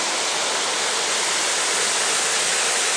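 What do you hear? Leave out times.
Waterfall pouring down rock faces: a steady, unbroken rush of falling water.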